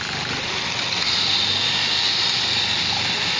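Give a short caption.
Straight-knife cloth cutting machine running steadily, its electric motor driving the upright reciprocating blade through a thick stacked lay of denim.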